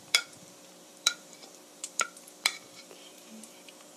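Metal spoon clinking against a glass mixing bowl of beaten egg, four sharp clinks with a brief ringing tone, as peppers are turned in the egg wash.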